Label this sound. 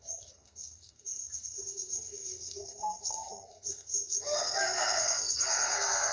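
rooster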